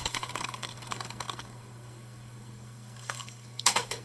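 Plastic Blu-ray case being handled and turned over: a run of faint light clicks and crackles in the first second and a half, then a sharper click just before the end, over a steady low hum.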